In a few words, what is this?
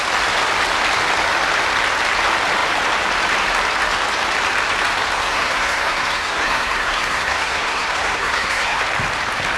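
applause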